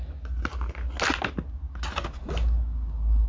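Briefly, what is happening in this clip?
Hands handling a cardboard gift box and its insert and a plastic earbud charging case: rustling and scraping of cardboard with scattered clicks and taps.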